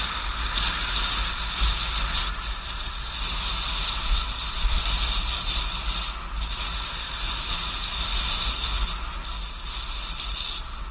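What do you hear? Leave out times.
Riding noise of a Stromer ST2-S electric bicycle at speed: wind buffeting the microphone as a steady low rumble, with a continuous high-pitched whine over it.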